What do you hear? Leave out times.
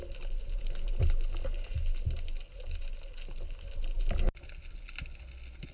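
Water sloshing and rushing around a diver's underwater camera housing, muffled and uneven.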